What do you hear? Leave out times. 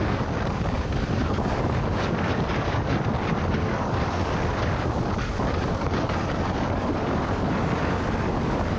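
Racing go-kart's single-cylinder engine running hard at race speed, heard from the driver's seat, with wind rushing over the microphone.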